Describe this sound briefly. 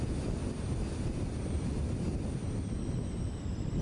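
Car driving along a gravel road: a steady rumble of tyres on loose gravel and engine noise.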